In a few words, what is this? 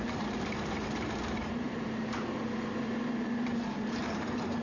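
garbage truck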